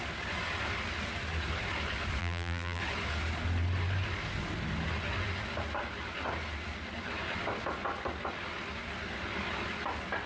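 Clusters of quick, sharp knocks from a hand tool striking an old wooden door frame as it is worked loose for removal, over a steady low rumble. The knocks come in three short bursts in the second half.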